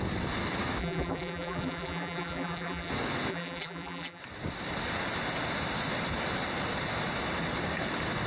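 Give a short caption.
Rough Caspian Sea surf breaking and foaming against shell-limestone boulders, a continuous loud rush, with wind on the microphone.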